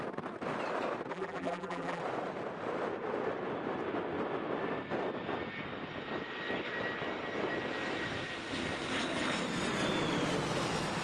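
Twin jet engines of an Airbus A319 airliner on landing approach, passing low overhead. A steady rush grows louder, with a thin fan whine that falls in pitch as the aircraft goes over.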